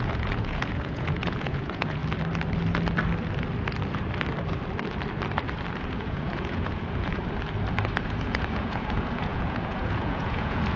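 Light rain on a wet city street: a steady hiss with many scattered drips ticking, over a low rumble.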